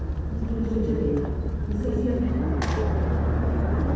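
Indistinct voices over a steady low hum, with one sharp click about three seconds in.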